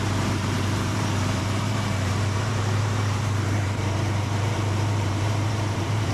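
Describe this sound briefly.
Ford 289 V8 of a 1966 Mustang idling steadily during warm-up after a cold start, with a deep, even idle. The engine is running smoothly for a cold engine.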